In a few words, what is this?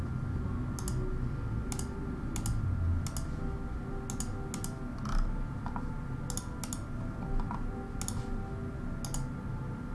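clicking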